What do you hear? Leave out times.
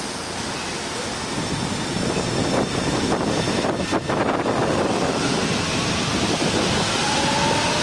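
Alstom electric train pulling out beneath the overpass, its wheels rumbling on the rails. Its traction motors give a whine that rises in pitch as it gathers speed.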